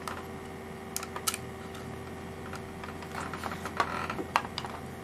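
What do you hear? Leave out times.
Scattered small clicks and taps at irregular intervals, from hands handling tiny screws and a clear plastic single-board-computer case, over a steady electrical hum.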